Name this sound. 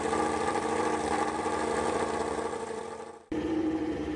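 motorcycle engine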